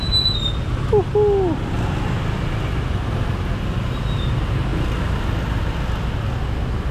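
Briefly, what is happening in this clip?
Steady low rumble of a motorbike ride in slow, dense traffic.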